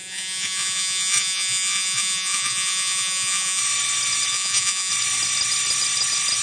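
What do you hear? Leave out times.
xTool D1 Pro 40 W diode laser engraver starting an engraving job.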